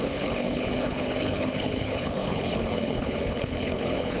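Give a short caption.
Racing kart engine heard close up from onboard, running hard with its pitch rising and falling over and over as the kart accelerates and eases off around the track.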